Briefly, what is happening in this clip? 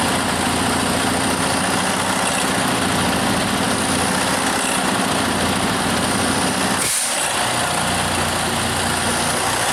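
2013 Detroit DD13 inline-six diesel engine idling steadily.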